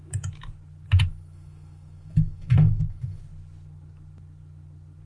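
A handful of separate computer keyboard and mouse clicks, about half a second to a second apart, the strongest near three seconds in, over a faint steady low hum.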